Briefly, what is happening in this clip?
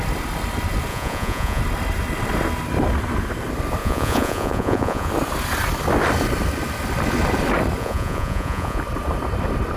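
Motorcycle running on the move, with heavy wind buffeting the microphone and a steady engine tone underneath, broken by frequent short jolts.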